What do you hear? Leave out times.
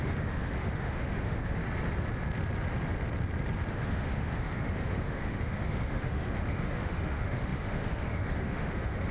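Wind rushing loudly over the onboard keychain camera of an electric RC plane in flight.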